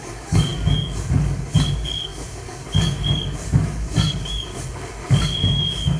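Lezim dance rhythm: a whistle sounds in pairs of short, high blasts about every second and a bit, with one longer blast about five and a half seconds in, keeping time over a steady drum beat and the jangle of the lezims' metal jingles.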